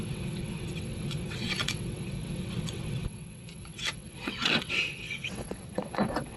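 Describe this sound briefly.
A steel eyelet-setting punch struck on a round steel anvil to set metal eyelets in a strap.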